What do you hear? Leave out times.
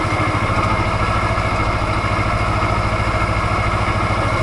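Ursus C-330M tractor's two-cylinder diesel engine running steadily at working speed while pulling a straw turner, heard from inside the cab, with a faint steady high whine.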